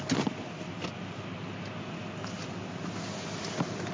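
Low, steady running noise of a car rolling slowly, heard from inside the cabin, with a few small clicks and knocks about half a second in and one sharp click shortly before the end.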